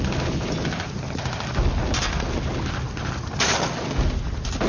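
Sustained small-arms gunfire: a dense, continuous run of rifle shots. A few louder shots stand out about two seconds in, around three and a half seconds, and near the end.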